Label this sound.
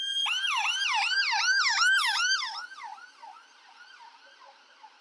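ambulance siren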